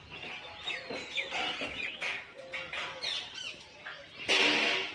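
Birds chirping and calling throughout, with one loud, harsh call lasting under a second about four and a half seconds in.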